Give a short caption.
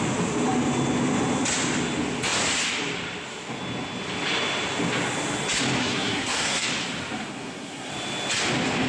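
Hot-forging press at work.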